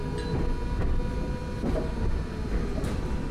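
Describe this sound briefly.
Inside a Nagoya Municipal Subway 3000 series car pulling away: a faint rising electrical whine from its armature chopper control.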